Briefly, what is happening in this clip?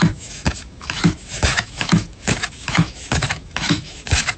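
Pokémon trading cards being slid one by one from the back of a small stack to the front in the hands.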